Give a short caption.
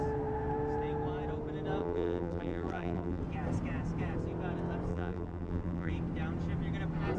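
Ferrari sports car engine heard from inside the cabin while lapping a race track, its note falling and rising again several times as the car slows for corners and accelerates out.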